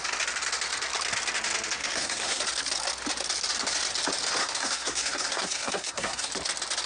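Wet concrete pouring from a concrete pump's delivery hose into a foundation trench: a dense, steady crackling rattle of stones and slurry, with a steady low hum underneath.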